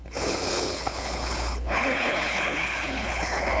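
A woman's deep breath close to the microphone, taken to recover her breath: a long inhale, a brief break just under two seconds in, then a long exhale.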